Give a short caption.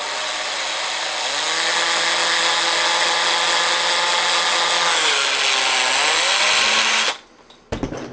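Electric drill with a 3/32-inch bit drilling a hole through a 3D-printed PETG part.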